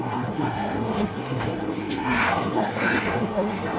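Crowd chatter: several people talking at once, with a laugh at the start and a high-pitched voice rising and falling twice about two to three seconds in.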